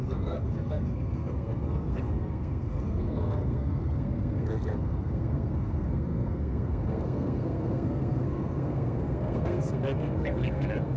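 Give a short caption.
Boeing 737 jet engines at takeoff thrust, heard from a cabin window seat.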